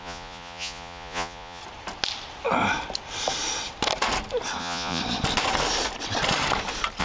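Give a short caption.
Block of ice being cut and handled: repeated sharp knocks, clinks and scrapes.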